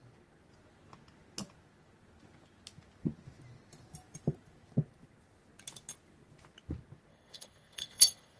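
Scattered clicks and light knocks of small metal parts, screws and screwdrivers being handled while a Shimano TLD 30 fishing reel is put back together. There are a few duller knocks in the middle and a sharp click near the end, the loudest sound.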